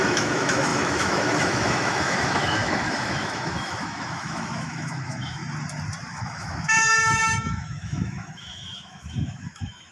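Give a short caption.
Freight train's loaded open box wagons rolling past close by, a steady heavy rumble and clatter of steel wheels on the rails.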